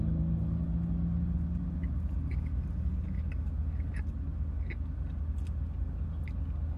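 Steady low rumble of a car idling, heard inside the cabin. Scattered faint mouth clicks come from someone chewing a bite of burger.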